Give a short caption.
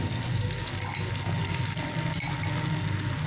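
Beaten egg with grated carrot, onion and capsicum poured into a pan of oil and spread with a fork: a faint sizzle with scattered light clicks of the fork against the pan.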